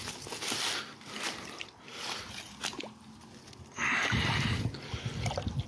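Footsteps crunching through leaf litter and twigs on a pond bank, with a few sharp snaps, then water sloshing as the pond is disturbed, louder, from about four seconds in.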